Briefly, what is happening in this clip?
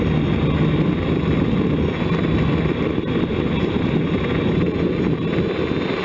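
Hexacopter's six electric motors and propellers whirring, heard up close from a camera mounted on the craft. The pitch drifts up and down as the throttle changes, over a steady rushing noise.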